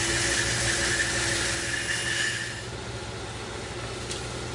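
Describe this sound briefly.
Bandsaw resawing a 1/16-inch veneer slice off a quarter-sawn white oak board: the motor runs steadily, and the blade in the cut adds a hiss and a high tone.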